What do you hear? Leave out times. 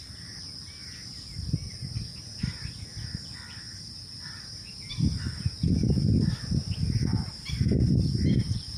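Outdoor rural ambience.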